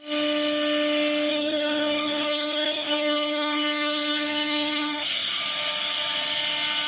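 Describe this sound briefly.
CNC router spindle running with a steady whine while its bit routes a groove into a solid wood door panel, with a hiss from the cutting.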